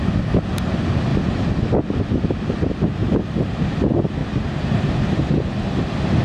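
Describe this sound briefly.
Heavy Atlantic breakers crashing on rocks and beach in a continuous deep rush of surf, with strong wind buffeting the microphone.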